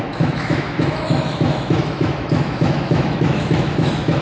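Basketball dribbled on a hardwood court, a steady bounce about three times a second.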